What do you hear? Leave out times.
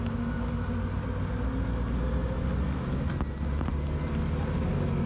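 City bus running along the road, heard from inside the cabin.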